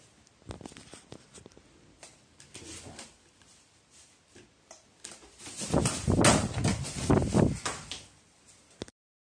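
Crow flapping its wings in a loud flurry lasting about two and a half seconds, after a few scattered taps and rustles.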